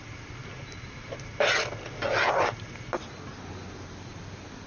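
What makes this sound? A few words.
spoon stirring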